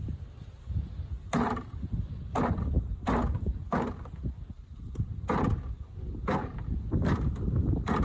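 Eight sharp chopping blows on a wooden block, about one a second, as a raccoon carcass is cut up, with low wind rumble on the microphone.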